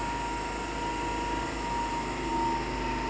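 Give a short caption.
MTR Kwun Tong Line metro train standing at the platform with its doors open, its on-board equipment humming with a steady high whine.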